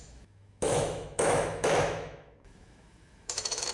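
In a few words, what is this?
angle grinder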